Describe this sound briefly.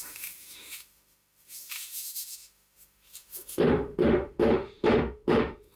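Restored pruning shears being handled and put back together, with scattered clicks and rustles of metal and plastic grips.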